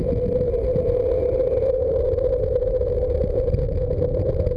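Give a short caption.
Steady motor hum heard underwater, drifting slightly in pitch over a low rumble: the battery-driven propeller motors of BOSS underwater scooters running.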